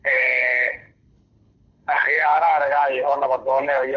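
A man's voice in a chanted, half-sung delivery. About a quarter second in comes a short note held on one steady pitch, then a pause of about a second, then from about two seconds in a long unbroken line with a wavering pitch.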